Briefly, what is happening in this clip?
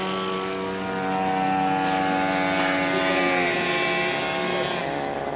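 Radio-controlled model airplane engine running steadily overhead with a droning buzz.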